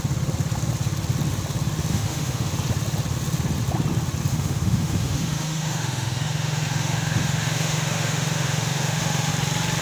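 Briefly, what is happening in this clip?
A motorbike running steadily through ankle-deep floodwater.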